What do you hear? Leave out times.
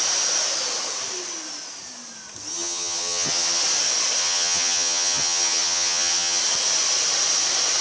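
Canister vacuum cleaner running steadily with a high whine, its exhaust blowing air upward.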